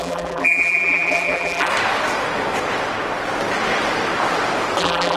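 Hockey referee's whistle: the end of one steady high blast, then a second blast about a second long, over the steady hum of an arena crowd.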